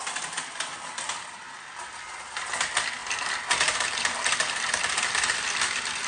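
Glass marbles rolling and clattering through a plastic Galt Super Marble Run track, with a stream of rapid clicks and rattles as they drop through the chutes and swirl around the red plastic funnel bowl. The rolling gets louder and fuller about two and a half seconds in, as more marbles fill the bowl.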